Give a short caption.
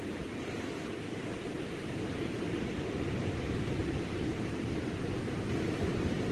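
Surf.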